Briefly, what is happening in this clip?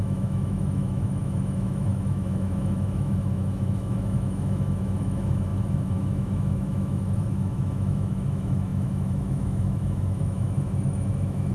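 Cockpit noise of a Cessna Caravan's PT6A turboprop engine and propeller in cruise flight: a loud, steady low drone with a thin high whine above it, heard from inside the cabin.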